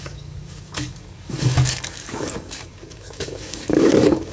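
Paper and plastic packaging rustling and crinkling as hands sort through an opened box, in scattered bursts, with the loudest bout of handling shortly before the end.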